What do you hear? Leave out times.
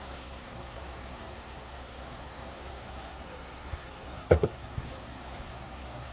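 A plastic helmet shell being hand-sanded with a fine sanding sponge: a soft rubbing hiss that comes and goes in spells of strokes, scuffing the surface before primer.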